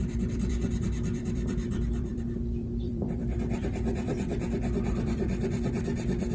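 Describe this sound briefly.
Blue wax crayon being scribbled back and forth on paper to fill in a shape: a soft, continuous scratching of many quick short strokes, colored lightly. A low steady hum runs underneath.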